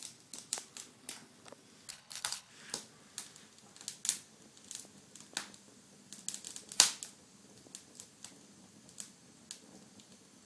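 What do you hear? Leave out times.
Logs crackling in an open fire: irregular sharp pops and snaps, with a handful of louder cracks among them.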